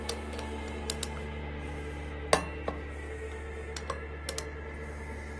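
Click-type torque wrench and socket on the rear-sprocket bolts of a Harley-Davidson wheel: scattered sharp metal clicks and clinks as the socket is seated on each bolt in turn and the wrench clicks off at its 50 ft-lb setting, the loudest click about two and a half seconds in. A steady low hum runs underneath.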